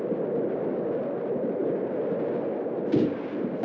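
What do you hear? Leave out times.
Travelling post office train running at speed, a steady rushing noise.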